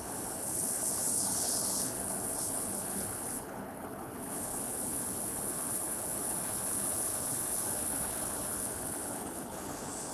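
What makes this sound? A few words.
hiss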